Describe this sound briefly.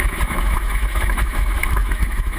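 Mountain bike riding over a rough dirt trail, heard through a handlebar-mounted GoPro in its waterproof housing: a steady, heavy rumble with constant small knocks and rattles from the bike and trail.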